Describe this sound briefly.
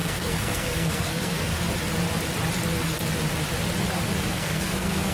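Steady rain-like hiss with a faint low hum beneath it, unchanging throughout: the audio bed of a subliminal track, with spoken affirmations layered under it.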